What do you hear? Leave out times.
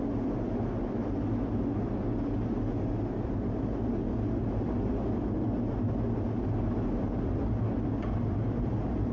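Gateway Arch tram capsule climbing its track, heard from inside the small pod: the steady, loud running noise of the train-and-Ferris-wheel-style mechanism, low in pitch with a steady hum under it.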